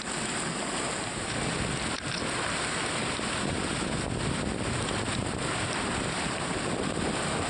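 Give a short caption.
Jet ski engines running over choppy water, with heavy wind noise on the microphone and water splashing.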